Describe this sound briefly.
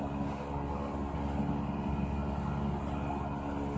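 Speedboat engine running steadily at high speed, with the rush of water from the wake.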